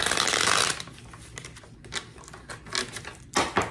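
A deck of tarot cards being shuffled to draw a clarifier card. A rapid riffle of cards runs for about a second, then there is softer handling with two sharp card clicks near the end.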